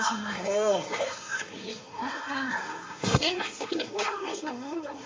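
Children's voices chattering and calling out, with a single sharp clack about three seconds in and a few lighter clicks after it.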